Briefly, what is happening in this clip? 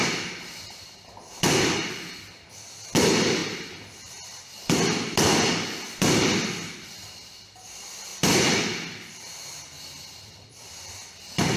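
Training sword striking a hanging heavy punching bag in repeated, irregular blows, about twenty in all and sometimes two in quick succession.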